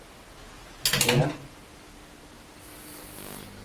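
A man says "yeah"; then, about three seconds in, a faint low steady electrical hum comes up, from the mains-powered magnetron supply of a homemade copper-cone EM-drive test rig.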